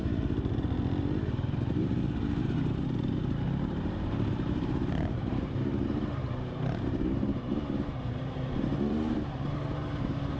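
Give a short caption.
2023 TX300 two-stroke dirt bike engine being ridden, its pitch rising and falling again and again as the throttle is opened and closed.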